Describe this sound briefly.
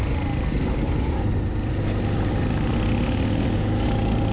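Motorcycle engine running steadily at cruising speed, about 32 km/h, heard from the rider's position, with heavy low wind rumble on the camera microphone. The sound is loud and unbroken.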